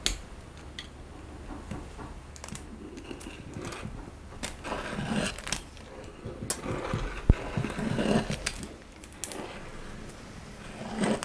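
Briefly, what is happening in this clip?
Knife blade drawing through rolled pie dough along a steel ruler in repeated strokes, with a few sharp metal clicks as the ruler and knife are handled.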